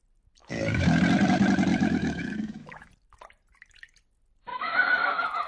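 A loud, rough animal call about two seconds long, followed by a second animal call near the end.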